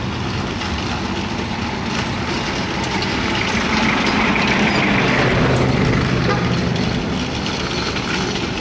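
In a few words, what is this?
vehicle engine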